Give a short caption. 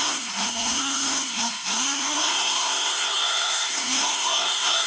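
Small two-stroke nitro glow engine of a Tamiya Raikiri 1/10 RC car running with its wheels spinning free in the air. It starts low and uneven, is revved up and down in repeated short bursts.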